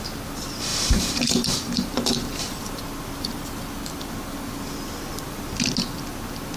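Hard plastic Lego pieces and minifigures clicking and knocking as hands handle a small Lego trike model: a cluster of sharp clicks about a second in, and a few more near the end.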